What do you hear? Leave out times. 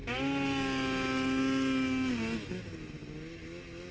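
Mountain snowmobile's two-stroke engine revving up and down under throttle in deep powder.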